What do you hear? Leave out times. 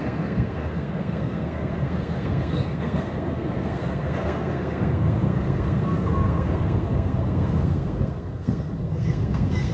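New York City subway car of the N train running at speed, heard from inside the car as a steady, loud rumble of wheels on rails.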